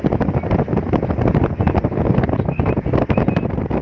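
Wind buffeting the microphone of a phone held at the window of a car moving at highway speed, over the steady rumble of the car and the road.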